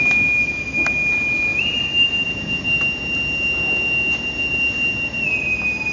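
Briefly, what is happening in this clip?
Boatswain's pipe sounding one long held call, the honours piped for an arriving unit.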